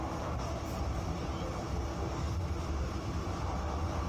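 DÜWAG Pt-Wagen articulated tram running along its track, a steady low rumble heard from inside the front cab.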